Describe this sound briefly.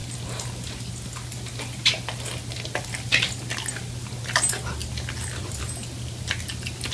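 Bichon frisé chewing and tearing at a raw, skin-on pork picnic roast.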